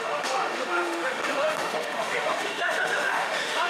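Volleyball players' voices calling and chatting on the court, louder shouts near the end, with three sharp slaps of hands hitting the volleyball.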